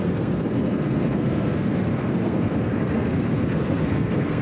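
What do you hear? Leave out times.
Steady road and tyre noise of a car cruising at highway speed.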